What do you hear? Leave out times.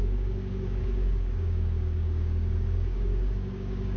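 Mitsubishi Evo X's turbocharged 2.0-litre four-cylinder (4B11T) with a Garrett G25-660 turbo, doing a full dyno pull on about 29–30 psi of boost. After a steady run low in the revs, the engine pitch rises and falls with a high whistle above it.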